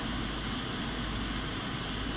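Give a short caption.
Aircraft cabin noise in flight during the descent: the steady drone of the engines and rushing air, with a low rumble and steady high-pitched tones over it.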